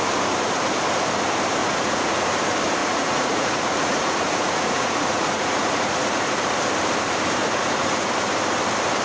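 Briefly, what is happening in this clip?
Long multi-head industrial embroidery machine running, the combined clatter of its many needle heads merging into a loud, steady, even noise.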